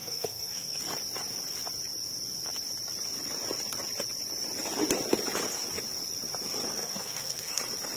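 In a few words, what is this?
insect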